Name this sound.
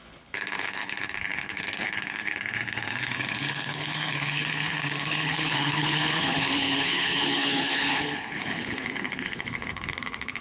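ATV engine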